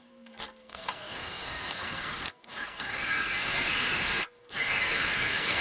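Electric drill with a small 1/8-inch bit drilling through a metal suspension tube. After a couple of clicks at the start, the motor runs in three stretches, with two short stops between them.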